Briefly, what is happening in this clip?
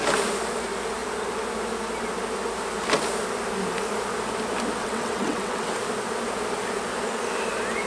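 A honeybee colony buzzing steadily as it is shaken out of a nuc box into a full-size hive.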